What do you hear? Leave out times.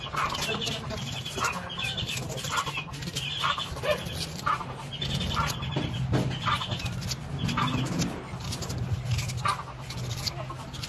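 Chickens calling in the yard.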